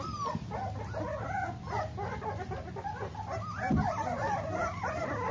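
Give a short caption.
A litter of young blue nose pit bull puppies crying.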